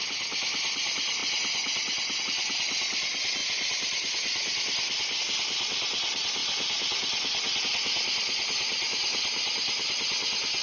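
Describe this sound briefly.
Small vertical single-cylinder steam engine running fast, its exhaust pipe blowing out steam in rapid, even chuffs over a steady hiss.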